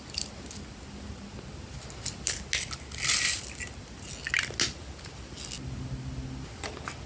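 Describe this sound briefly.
Small sharp plastic clicks and a short crackly rustle from a pink paw-shaped plastic container being handled and worked open.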